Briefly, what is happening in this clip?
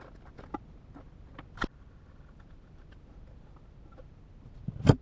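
Scattered clicks and knocks of a plastic fill valve and its locking nut being handled and fitted into a porcelain toilet tank.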